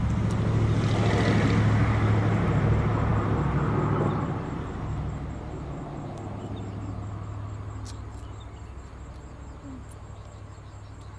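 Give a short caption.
Engine of a passing motor vehicle.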